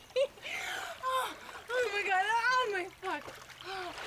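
Water splashing as people wade and play in shallow water, with wordless laughing and squealing voices over it, loudest in a high wavering squeal about two seconds in.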